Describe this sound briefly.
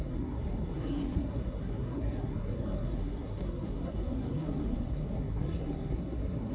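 Steady road and engine noise inside the cabin of a moving car.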